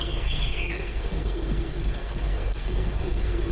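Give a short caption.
Computer mouse buttons clicking: a dozen or so light clicks at an irregular, quick pace, over a faint steady hum.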